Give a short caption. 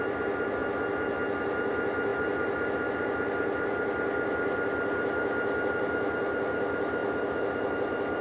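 Reading and Northern EMD diesel locomotive running as it moves slowly past at close range: an even, unchanging engine sound with a steady high whine over it.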